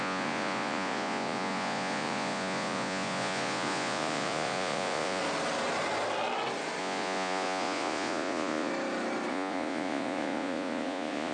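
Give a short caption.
Heavy Brockway trucks driving past one after another, their engines running loud and steady, with the engine pitch rising and falling as each truck goes by.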